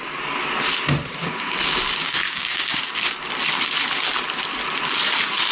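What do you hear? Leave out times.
Branches of an artificial Christmas tree being handled and spread: plastic needles rustling and crinkling, with many quick clicks as the branches are bent.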